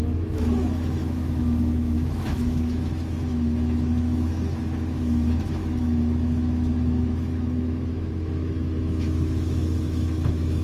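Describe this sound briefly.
Hydraulic excavator's diesel engine running steadily under working load, heard from inside the cab.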